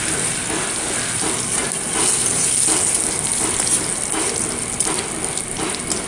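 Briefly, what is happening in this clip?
Whole tempering spices (bay leaves, cumin seeds, dried red chillies) sizzling in hot oil in an aluminium karahi, with scattered small ticks.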